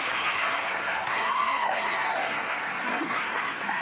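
Studio audience applauding steadily, with a voice or two rising over the clapping.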